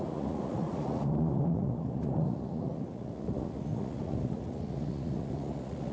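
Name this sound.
thunder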